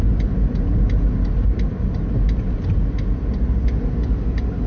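Car interior noise while driving on a rain-wet road: a steady low rumble of tyres and engine, with a sharp ticking repeating evenly about three times a second.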